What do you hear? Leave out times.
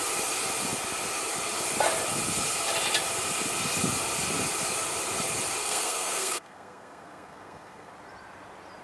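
Steam hissing steadily from a standing steam locomotive, a 1945 Bagnall 0-6-0 saddle tank, with a couple of faint knocks.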